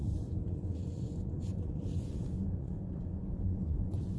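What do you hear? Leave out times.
Car driving along a road, a steady low rumble of engine and tyre noise.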